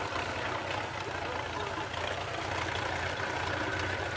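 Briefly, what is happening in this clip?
Mercury MerCruiser 4.3 MPI V6 sterndrive engine idling steadily, with water spraying and splashing around the engine bay.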